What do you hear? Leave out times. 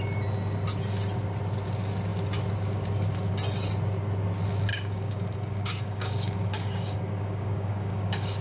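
Metal spatula scraping and clinking against a wok as scrambled eggs are stirred and scooped out onto a plate, in many short uneven strokes.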